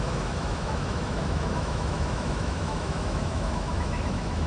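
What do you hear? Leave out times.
Steady low rumble of cars driving in a slow procession: engines running and tyres on the road, heard from a moving vehicle.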